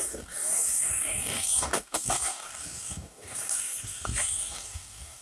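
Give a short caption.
Cheerwing 1/16 electric 4x4 RC short course truck driving.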